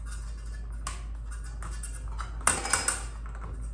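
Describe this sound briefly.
Metal hex key clicking and scraping in the sabre's pommel nut as it is turned to tighten the handle onto a new blade.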